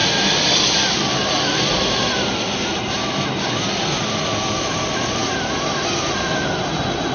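Radio-controlled model semi-truck driving slowly, with a thin whine that wavers up and down in pitch over steady background noise.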